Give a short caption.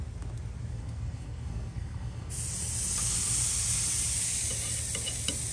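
Ribeye steaks sizzling on hot grill grates as they sear.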